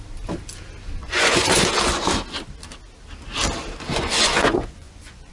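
Two short bursts of rustling and scraping, about a second in and again about three and a half seconds in, with a few faint ticks between them.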